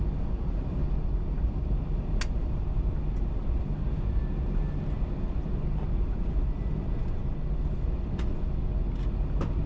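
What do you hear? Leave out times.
Steady low rumble and hum inside the cabin of an Airbus A321-211 as it taxis with its CFM56 engines at idle.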